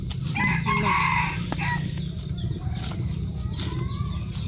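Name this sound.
rooster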